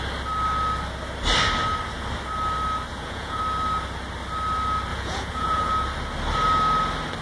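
Backup alarm on logging equipment beeping steadily about once a second, with a low diesel engine rumble beneath; the beeping stops a little over two-thirds of the way through. A single sharp knock sounds about one and a half seconds in.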